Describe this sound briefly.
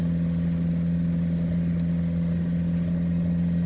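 Datsun Fairlady Roadster's rebuilt R16 four-cylinder engine running at steady revs while cruising, heard from inside the car.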